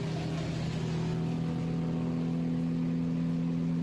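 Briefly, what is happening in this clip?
An engine running at a steady speed, its hum holding one pitch.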